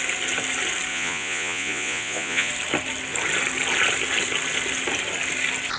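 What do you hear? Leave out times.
Chicken-and-shrimp patty deep-frying in hot oil in a pan: steady sizzling and crackling, with a few light clicks of a spatula against the pan.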